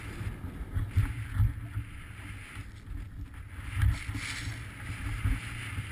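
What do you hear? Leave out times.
Wind buffeting the microphone during a ski descent of a snowy couloir, over the hiss and scrape of skis on snow.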